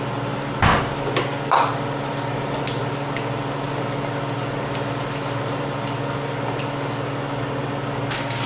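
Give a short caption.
Metal cake-decorating tools, palette knives, turntable and steel bowls, clinking and knocking now and then.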